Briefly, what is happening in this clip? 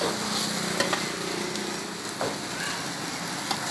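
Noodles, bean sprouts and chives frying in oil in a wide, shallow steel wok, sizzling steadily. A metal spatula scrapes and clicks against the pan as they are stirred.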